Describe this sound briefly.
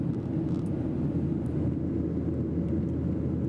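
Steady roar of a jet airliner's engines and airflow heard inside the passenger cabin in cruise-like flight, deep and unchanging.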